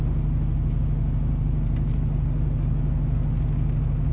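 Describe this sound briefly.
Steady drone of a heavy truck's engine and tyres hissing on a rain-soaked road, heard from inside the cab.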